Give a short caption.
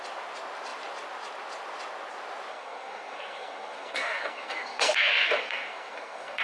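Nine-ball break shot.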